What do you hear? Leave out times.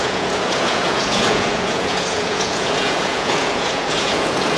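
Heavy concrete-pole production machinery running with a loud, steady, rattling clatter over a steady hum.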